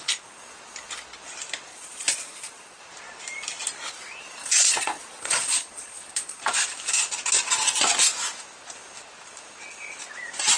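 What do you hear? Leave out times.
Polystyrene foam trays and a metal ruler being handled on a workbench: scattered sharp clicks and taps.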